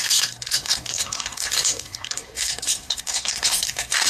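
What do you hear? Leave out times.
Foil booster-pack wrapper crinkling and being torn open by hand.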